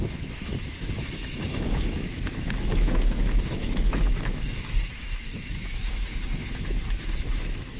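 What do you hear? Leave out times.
Mountain bike descending a dirt forest trail at speed, heard from a GoPro mounted on the rider: wind buffeting the microphone with a rumble of tyres on dirt and scattered rattles of the bike over the rough ground.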